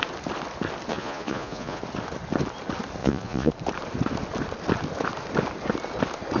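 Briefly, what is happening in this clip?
Horse hooves on a dirt track at a trot, a quick, uneven run of dull thuds.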